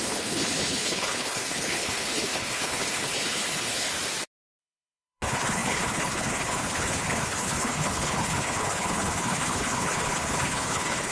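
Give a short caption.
Helicopter turbine engines and rotor running, a loud steady drone.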